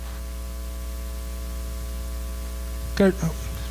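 Steady electrical mains hum, a low drone with a few fixed overtones, with a brief spoken word about three seconds in.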